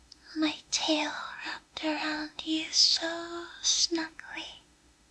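A woman whispering softly in short broken phrases, from about half a second in to near the end; the words are not made out.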